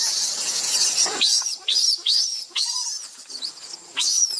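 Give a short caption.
Baby macaque crying.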